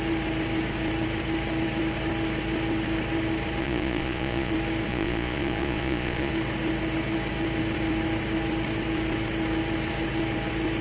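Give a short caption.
Gas engine of a pressure washer running at a steady speed, with the hiss of the high-pressure water spray over it.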